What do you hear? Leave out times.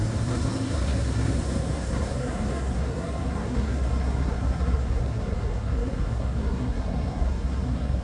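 A GE ES40DC diesel locomotive's V12 engine and a freight train's wheels rumbling steadily as the train passes at close range.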